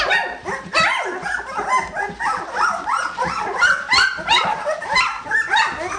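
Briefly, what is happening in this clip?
A litter of 16-day-old puppies whining and yelping together.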